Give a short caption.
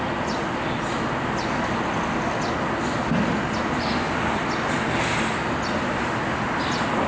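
Small birds chirping now and then over a steady background hum.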